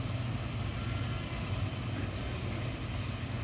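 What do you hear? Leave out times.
A steady low rumble runs underneath.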